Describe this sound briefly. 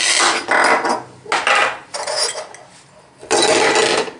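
Hard plastic toy food pieces being handled: irregular knocks and clatter against a plastic cutting board and bowl, with rubbing and a few longer rasping stretches.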